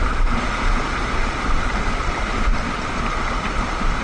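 Fast river rapids rushing and churning over rocks, heard up close from mid-stream, with irregular low thumps underneath.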